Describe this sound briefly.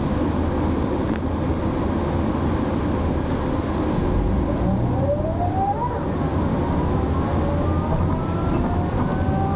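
Mercedes-Benz O405 city bus heard from inside, its diesel engine rumbling steadily.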